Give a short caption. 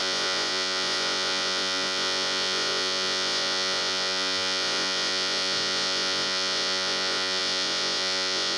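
8 mm film projector running steadily: the even mechanical sound of its film transport and motor.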